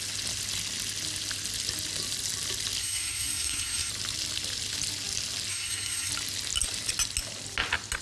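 Butter, raisins and cashews frying gently in a pot: a faint, steady sizzle. Near the end come several sharp clinks of a spoon against glass bowls.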